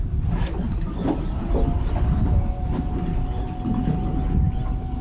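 Wind rumble and water slopping against a small boat's hull at sea, with a few knocks and clicks from a rod and spinning reel as a fish is wound in. A faint steady whine comes in about two seconds in.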